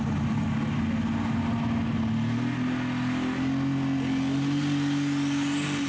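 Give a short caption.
Light Super Stock pulling tractor's turbocharged alcohol engine running flat out under load as it drags the weight sled.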